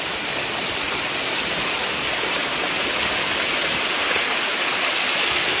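Small mountain-creek waterfall: water splashing and cascading over rocks in a steady rush.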